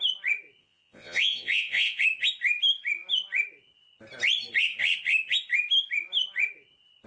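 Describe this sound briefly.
Green leafbird (cucak ijo) singing.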